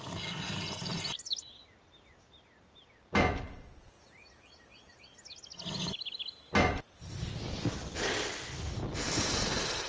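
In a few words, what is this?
birdsong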